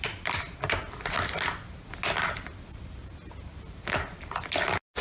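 Plastic ball-track cat toy clicking and rattling as a kitten paws at it and the balls knock around in the tracks: about nine short, irregular clicks.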